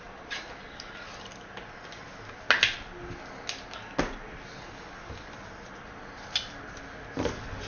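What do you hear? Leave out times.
Trading cards and clear plastic card holders being handled on a table: scattered sharp clicks and taps.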